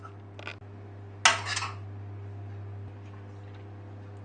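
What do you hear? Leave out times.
A spoon scraping and clinking against a ceramic baking dish as paneer stuffing is spooned into a baked squash.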